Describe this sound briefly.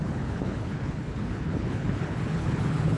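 Sightseeing cruise boat under way.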